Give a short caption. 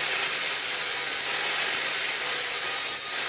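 Angle grinder with a flap disc grinding down a weld on a steel exhaust pipe, running steadily under load with a loud, high hiss that dips briefly a couple of times.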